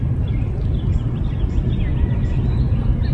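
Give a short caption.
Outdoor pond-side ambience: a steady low rumble with many small bird chirps scattered throughout, and a few faint clicks.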